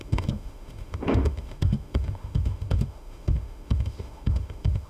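Computer keyboard being typed on: irregular sharp key clacks, about two to three a second.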